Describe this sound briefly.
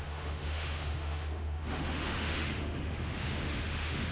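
A boat under way: its engine gives a steady low hum while wind buffets the microphone and water rushes past the hull in repeated surges.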